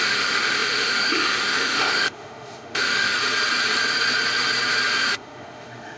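Electric espresso grinder running, grinding coffee into a portafilter held under its chute, with a steady motor whir. It runs in two spells of about two and a half seconds each, with a short pause between.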